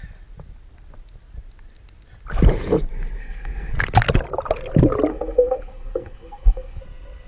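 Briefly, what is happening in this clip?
Water splashing and gurgling around a camera moving in and out of lake water during a freedive, heard as irregular muffled bursts.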